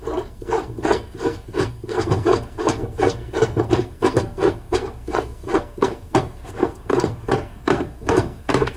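Aftermarket ZL1 tow hook being screwed into its bumper mount by hand: metal rubbing and rasping in even strokes, about three a second.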